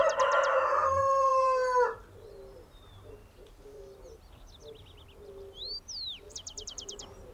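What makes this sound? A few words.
rooster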